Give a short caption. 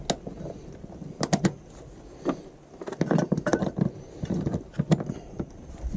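Handling noises as an electric kettle is got ready to be filled.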